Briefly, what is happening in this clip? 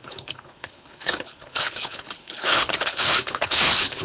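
Mailing package being torn open by hand: the packaging crackles and rustles.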